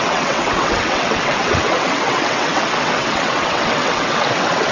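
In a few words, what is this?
stream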